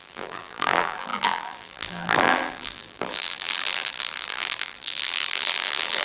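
Two knocks as the plastic-wrapped loaf is handled and set down, the second the louder, then paper crinkling and rustling as a sheet of paper is folded around the loaf.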